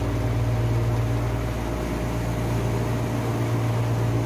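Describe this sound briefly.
Heavy machinery running steadily.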